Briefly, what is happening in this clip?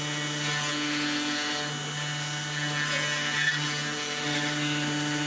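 CNC 2535 desktop router milling plywood.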